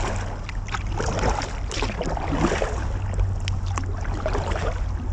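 Kayak paddle strokes in calm water: the blades dip and pull through with a swish and a drip about every second, over a steady low rumble.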